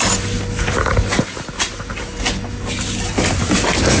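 Things being handled and rummaged through boxes: scattered light clicks and knocks, then a denser rustling clatter from about three and a half seconds in. A faint steady hum runs under the first second.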